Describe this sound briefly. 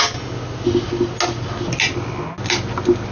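A clear plastic cassette case and a metal-position (Type IV) cassette tape being handled: about six sharp plastic clicks as the case is opened and the tape taken out and turned, with quiet rustling between.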